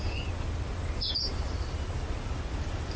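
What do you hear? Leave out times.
Wild songbirds singing in forest.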